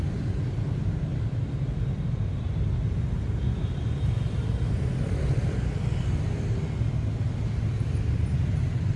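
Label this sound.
road traffic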